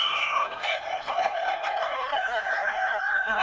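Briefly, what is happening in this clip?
A large flock of Sonali chickens clucking and calling, many birds at once in a continuous, overlapping din, with roosters crowing long, drawn-out crows several times over it.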